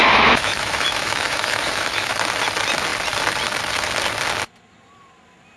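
Heavy rain hissing on a wet road, then from about half a second in heavy rain falling on open floodwater, a dense hiss full of tiny drop ticks. Near the end it cuts off abruptly to a faint background.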